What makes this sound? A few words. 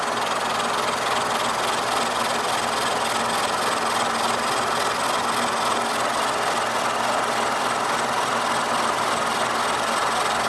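milling machine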